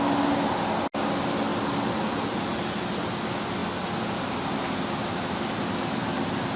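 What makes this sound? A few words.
raccoon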